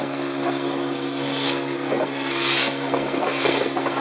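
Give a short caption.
The motor of a small open boat running steadily at cruising speed, with a constant drone. The hull rushes through choppy sea and wind hits the microphone.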